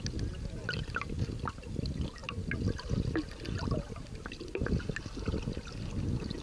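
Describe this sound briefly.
Water gurgling and sloshing around a camera held underwater, heard as a muffled low rumble with many small clicks and pops scattered through.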